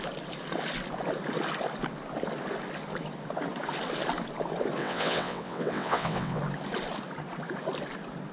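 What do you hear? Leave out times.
Footsteps wading through shallow water.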